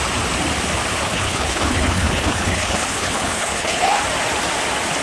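Shallow mountain stream running over a rocky bed: a steady, even rush of flowing water.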